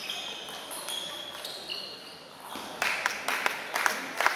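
Short high squeaks, like shoe soles on a sports-hall floor, then from about three seconds in a quick run of sharp table tennis ball clicks, several a second, as the ball is bounced and struck.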